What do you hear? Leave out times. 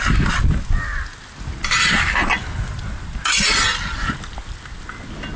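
Metal spatula stirring and scraping chicken masala in a wide uruli pan, in about four strokes, with the masala sizzling in between.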